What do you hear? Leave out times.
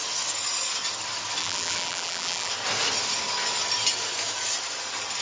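Gari frying machine running: its motor-driven cross-shaped stirring arms sweep and scrape around the empty stainless-steel pan with a steady hum and scattered metallic clinks.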